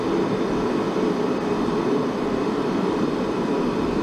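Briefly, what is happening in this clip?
A forge runs with a steady rushing noise while red-hot steel is worked at a bench vise.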